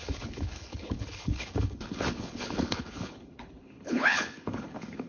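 Plastic bags and packets being rummaged through by hand: rustling with many irregular soft knocks and thumps, and a short rising sound about three and a half seconds in.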